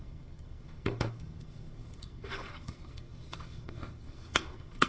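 Hands working cardstock and a glue bottle on a cutting mat: paper rustling and rubbing, a soft knock about a second in, and two sharp clicks or taps near the end.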